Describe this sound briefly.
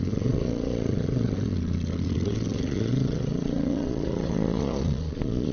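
A motor runs over a steady low rumble.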